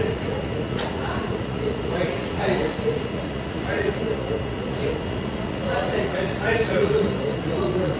Raststätte Hildesheimer Börde an der Autobahn A7. Fieldrecording. Mitte April 2016. Abends, etwa um 19:00h. Wolkenloser Himmel, fließender Verkehr, wenig Besucheraufkommen. Position im Eingangsbereich. Gerätschaften der Systemgastronomie. Reinigungsarbeiten.
Germany, 19 April 2016, 19:30